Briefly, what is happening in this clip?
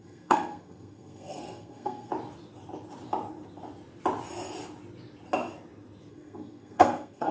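Hands kneading soft, sticky bread dough in a glass bowl.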